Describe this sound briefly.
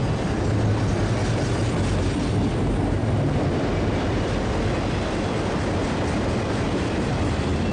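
Freight train of autorack cars rolling past close by: a steady, loud rumble and clatter of steel wheels on the rails.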